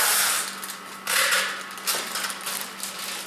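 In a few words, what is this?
bag sealer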